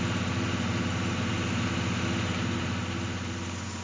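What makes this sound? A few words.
locomotive engine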